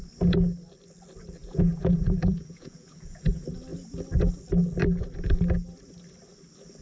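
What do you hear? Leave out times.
Underwater sound from a submerged camera: irregular sharp knocks and clicks, some in quick clusters, over a low hum that comes and goes.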